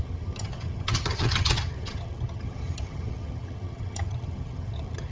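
Typing on a computer keyboard: a quick run of keystrokes about a second in, then a few scattered single clicks.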